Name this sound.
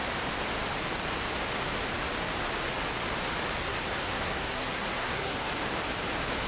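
tape static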